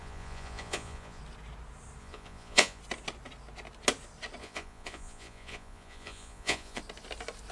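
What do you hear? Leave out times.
Scattered sharp clicks and taps as the round black bottom cover of a Mac Mini is pressed down and twisted back onto its aluminium case, with a low rumble of hands handling it. A pet bird chirps in short runs a few times in the background.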